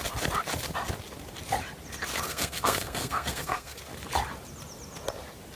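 A dog nosing and pawing in deep snow: faint, irregular short sounds of breathing and snow crunching that die away about four seconds in.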